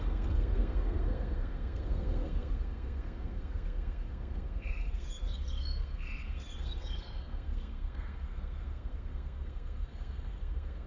Ln., Wenlin Rd., Shilin Dist., Taipei City - Next to the MRT
Next to the MRT, Next to the MRT, Traffic sound, The sound of birds